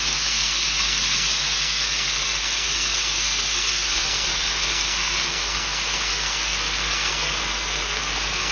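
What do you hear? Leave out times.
N gauge model trains running around the layout: a steady whirring rush of small motors and wheels on the rails, with a low steady hum underneath.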